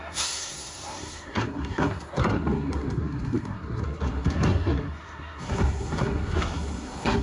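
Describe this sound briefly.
A CNG-powered Mack LEU garbage truck idling, with plastic wheeled carts knocking and rattling as they are rolled over concrete and tipped into the carry can.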